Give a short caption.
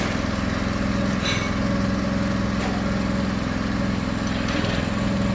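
Small diesel engine of a mini monkey hoist running steadily while the hoist winches up a loaded steel cart.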